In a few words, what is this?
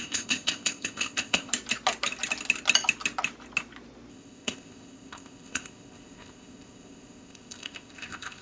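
fork and bowl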